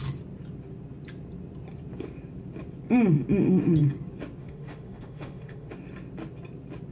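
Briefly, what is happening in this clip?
Fork clicking and scraping on a plate and soft chewing of salad, in short scattered clinks.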